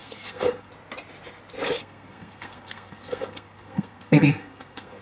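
Mouth sounds of a person eating: a few short, separate noises, the loudest a brief throaty sound about four seconds in.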